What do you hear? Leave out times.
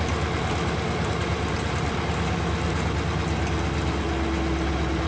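Isuzu Cubic KC-LV380L bus's V8 diesel engine running as the bus drives, heard from inside the cabin along with road noise.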